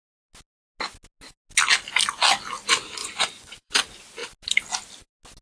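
A person chewing crunchy food: irregular wet crunches and clicks, densest and loudest about two seconds in, stopping shortly before the end.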